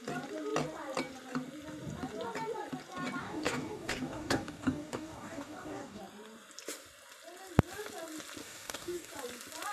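A metal spoon stirring and clinking in a small steel bowl, mixing spice powders into a wet paste. Behind it is a steady sizzle of green chillies frying in hot oil in a kadhai. There is one sharper clink near the end.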